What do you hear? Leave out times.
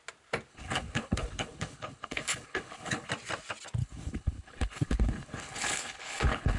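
A plastic cat litter tray being handled and moved: a dense run of clicks, knocks and rattles.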